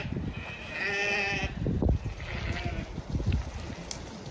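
Zwartbles sheep bleating as the flock runs in: a call right at the start, a longer one about a second in and a fainter short one near three seconds. A sharp thump about two seconds in.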